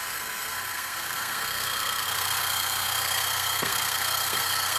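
2014 Honda Accord LX four-cylinder engine idling steadily just after its oil change, the sump freshly filled with new oil. A single light click comes about four seconds in, and the sound cuts off abruptly near the end.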